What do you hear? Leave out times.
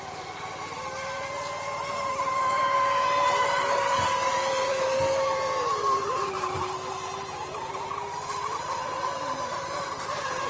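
Several electric Mini Mono RC racing boats running at speed around the course, their motors and propellers making a high, layered whine that shifts in pitch as the boats turn.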